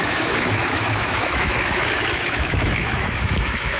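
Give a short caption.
A cement mixer converted into a gold trommel running: water from a hose gushing and splashing into the turning perforated barrel as dirt is washed through it, over the steady hum of the mixer.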